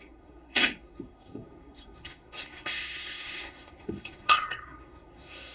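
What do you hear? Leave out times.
Coravin Model Three wine dispenser releasing short bursts of nitrogen gas.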